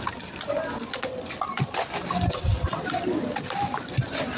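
Dry sand-cement lumps crushed and crumbled by hand: a run of gritty crunches and small sharp crackles as the lumps break and the powder pours.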